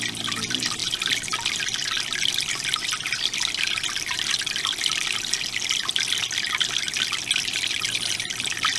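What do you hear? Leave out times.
Water trickling and dripping steadily from the tiers of a small three-tier garden fountain into its basin.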